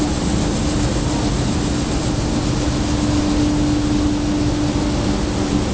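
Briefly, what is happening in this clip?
Machinery of a sunflower seed dehulling line running.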